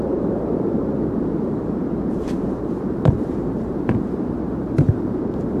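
Footsteps knocking on wooden porch steps, a few irregular steps with the loudest about three seconds in, over a steady low background rumble.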